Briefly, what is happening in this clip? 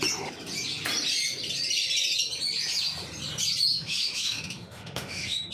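Lovebirds chirping and chattering, many high chirps overlapping almost without a break.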